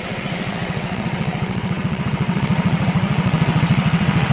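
Yamaha Aerox single-cylinder scooter engine idling through an aftermarket 'standar racing' exhaust, a steady even pulsing that grows louder about halfway through.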